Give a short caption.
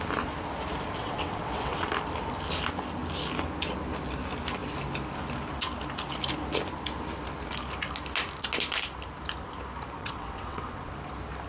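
Close-up eating sounds: biting and chewing king crab meat and corn on the cob.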